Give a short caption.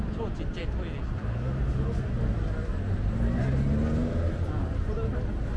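Traffic at a busy city crossing.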